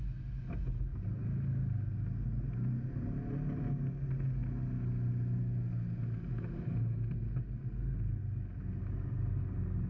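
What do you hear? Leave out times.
Side-by-side UTV engine running at trail speed, revving up and easing off in slow swells as it climbs a rough dirt track, with a few faint knocks over the bumps.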